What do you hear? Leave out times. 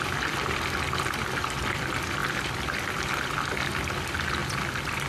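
Raw chicken pieces frying in hot oil in a nonstick frying pan: a steady crackling sizzle made of many tiny pops.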